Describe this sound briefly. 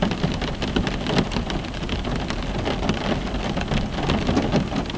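Rain falling on a car's roof and windows, heard from inside the cabin: a faint, steady patter of many small drop ticks.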